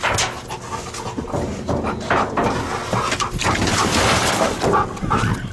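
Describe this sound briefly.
A dog searching at close range, nosing and sniffing at a plastic trash bag, which rustles in irregular bursts of noise.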